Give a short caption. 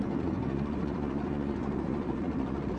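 Motorboat engine running steadily with a low, even drone, heard from inside the boat's cabin while under way.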